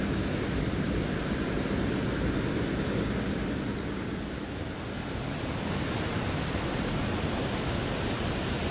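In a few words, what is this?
waterfall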